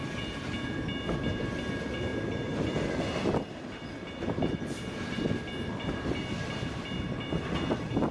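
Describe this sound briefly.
BNSF double-stack intermodal freight train rolling past close by: a continuous rumble of wheels on rail, broken by irregular clicks and clanks as the well cars pass over rail joints, with a thin steady high tone running through it.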